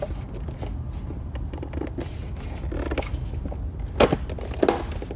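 Plastic parts of a Porsche Boxster instrument cluster being handled and fitted together: light rustling and scraping, then two sharp clicks less than a second apart about four seconds in.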